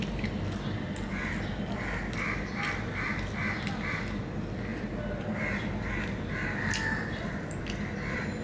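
A bird calling in quick runs of short harsh calls, about four a second, several times over, with soft clicks of fingers working rice on a steel plate underneath.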